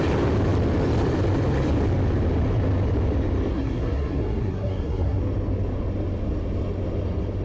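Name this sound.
freight train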